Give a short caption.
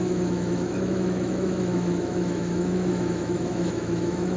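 Loud heavy-machinery engine sound running steadily.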